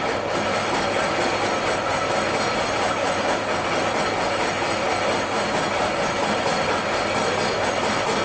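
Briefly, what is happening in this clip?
Knee-type milling machine surface-milling a metal workpiece: a steady metal-cutting noise with a fast, even clatter of the cutter teeth.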